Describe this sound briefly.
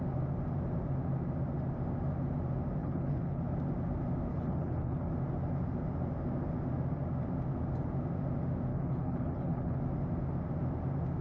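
Steady cabin noise inside a Boeing 737-800: the CFM56 engines' low, even drone, unchanging throughout.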